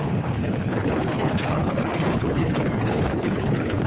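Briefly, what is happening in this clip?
Honda EX5 Dream motorcycle ridden at speed, its single-cylinder four-stroke engine running under heavy wind rush on the microphone.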